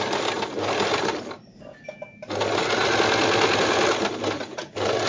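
Domestic sewing machine top-stitching a side seam on stretch lace. It runs for about a second and a half, stops briefly, then runs again for about two and a half seconds, with a short final burst near the end.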